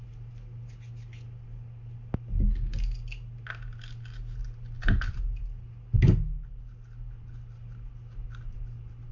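Metal hand tools and small fishing-reel parts being picked up, handled and set down on a work mat: a few scattered clicks and clatters, the loudest about five and six seconds in.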